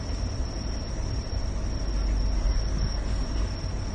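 An insect singing: one steady, unbroken high-pitched trill, over a faint low rumble.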